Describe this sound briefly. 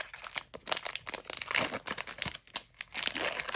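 Foil wrapper of a Pokémon Hidden Fates booster pack crinkling and tearing as it is opened by hand.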